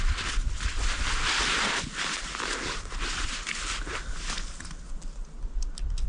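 Fabric rustling as a rucksack is packed and handled, over a low wind rumble on the microphone, with a few sharp clicks near the end.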